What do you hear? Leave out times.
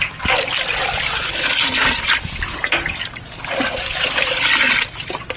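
Liquid pouring and trickling, swelling and fading in strength, with a few light knocks.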